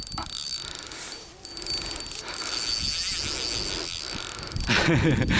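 Spinning reel's drag giving line with a fine, fast clicking buzz while a large fish pulls against the loosened drag. A man's voice comes in near the end.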